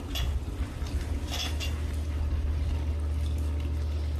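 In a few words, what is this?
hum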